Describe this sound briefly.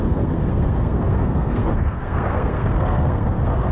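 Wind buffeting the microphone through an open car window while driving, with road and engine noise underneath. The noise is loud and steady and heaviest in the low end.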